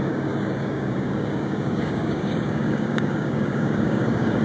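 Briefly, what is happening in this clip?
Car driving on a wet road, heard from inside the cabin: steady engine hum and road noise.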